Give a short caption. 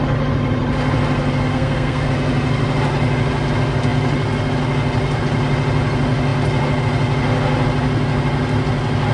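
Tractor's diesel engine running steadily, heard from inside the cab while it pulls a row-crop hoe cultivator through the field.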